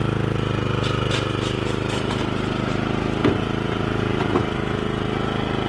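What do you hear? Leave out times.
Bob-Cat commercial walk-behind mower's small engine running steadily as the mower is loaded up an aluminium ramp onto a trailer.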